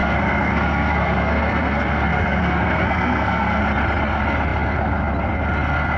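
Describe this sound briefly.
Dewan Foton tractor's diesel engine running steadily as it drives through a flooded canal, with water churning around its wheels.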